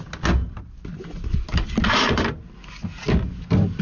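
Cabinet doors and latches being handled: a sharp knock about half a second in and another a little after three seconds, with a scraping rustle around two seconds in and a few lighter clicks.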